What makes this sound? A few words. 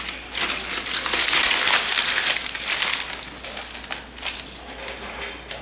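aluminum foil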